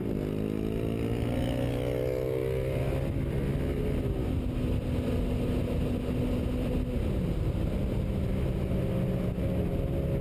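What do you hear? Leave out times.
Yamaha FZR250 Phazer's engine pulling up through the gears.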